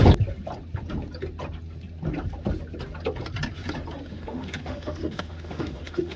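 Scattered small clicks, knocks and rustles of a freshly caught King George whiting being handled and unhooked by hand, over a faint steady low hum.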